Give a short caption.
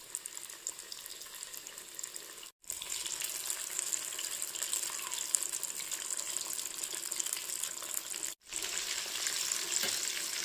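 Fish pieces coated in corn flour deep-frying in hot oil in a kadai: a steady sizzle with fine crackling.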